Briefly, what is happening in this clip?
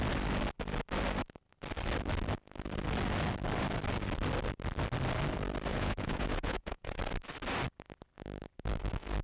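FPV quadcopter's brushless motors and propellers running loud and harsh, cutting in and out as the throttle changes.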